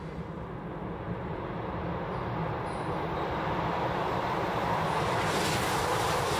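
An E5-series Shinkansen train approaching and passing at high speed out of a tunnel. Its noise builds steadily, then is loudest from about five and a half seconds in as the train rushes past, with a strong hiss on top.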